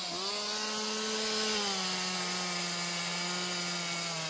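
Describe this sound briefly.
Stihl two-stroke chainsaw cutting through a large log at full throttle, its engine pitch sagging briefly several times as the chain loads in the wood.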